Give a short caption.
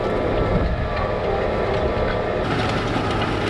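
Case IH 245 tractor pulling a 17-foot tillage disc through dry ground: a steady engine drone under the clatter and scrape of the disc gangs cutting the soil.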